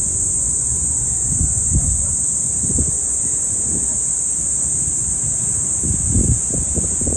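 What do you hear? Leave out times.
A steady, high-pitched chorus of insects trilling without a break, with wind gusting against the microphone in irregular low rumbles.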